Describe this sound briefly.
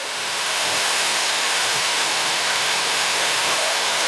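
Standing steam locomotive hissing steam.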